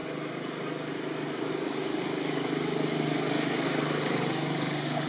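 A steady low mechanical hum, like an engine running, swelling a little in the middle.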